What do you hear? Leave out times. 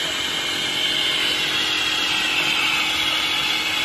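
Three-in-one bottle washing-filling-capping machine running: a steady dense whir and hiss with a few faint ticks.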